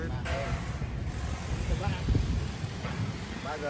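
Continuous low rumble of street traffic, with brief snatches of people talking near the start, around two seconds in, and just before the end.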